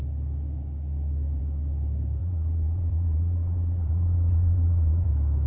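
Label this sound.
rumble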